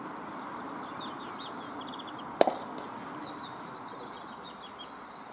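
Cricket bat striking the ball once, a single sharp crack about two and a half seconds in. Birds chirp in short bursts around it.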